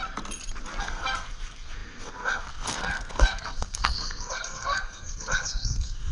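Birds calling: one call repeated about twice a second, with higher chirps and whistles over it, and a couple of sharp knocks near the middle.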